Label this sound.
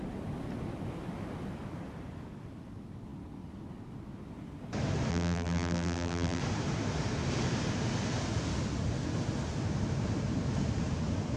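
surf and wind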